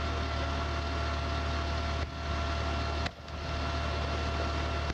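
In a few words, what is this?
fireworks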